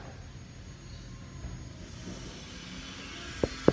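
Fabric of a knee pad rubbing and brushing against the phone's microphone as it is handled, a steady hiss. Near the end come three quick sharp ticks, about four a second.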